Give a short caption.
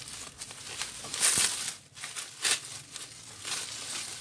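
Bubble wrap and plastic packaging crinkling in irregular bursts as it is unwrapped from a replacement laptop LCD panel.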